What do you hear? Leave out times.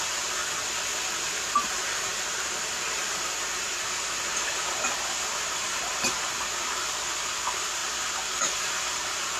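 Chicken wings frying in a pan of hot oil: a steady sizzle, with a handful of sharp clinks and knocks of a utensil against the pan.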